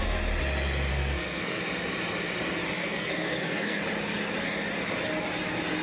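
Gas torch flame burning with a steady hiss. A low hum underneath stops about one and a half seconds in.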